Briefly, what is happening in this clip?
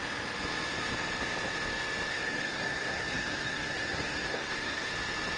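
A 1998 Honda VFR800's V4 engine running steadily while riding.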